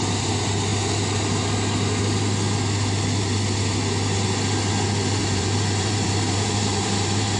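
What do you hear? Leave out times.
John Deere S680i combine harvester running steadily while harvesting wheat.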